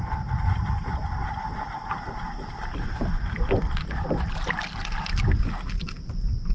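A small fish being reeled in beside a kayak, splashing at the surface, with water sloshing and light clicks in a cluster about two-thirds of the way in. A faint steady high-pitched whine runs underneath.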